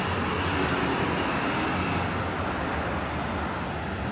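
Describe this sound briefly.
Steady city traffic noise from cars and motor scooters passing on a multi-lane road.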